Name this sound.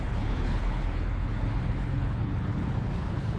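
road traffic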